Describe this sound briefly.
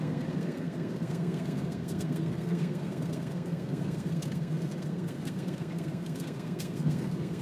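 Vehicle driving on a dirt road, heard from inside the cab: a steady rumble of engine and tyres on dirt, with scattered light clicks.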